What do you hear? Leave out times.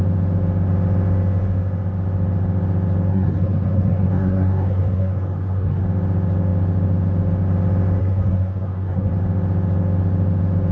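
Ferry's engine running steadily under way.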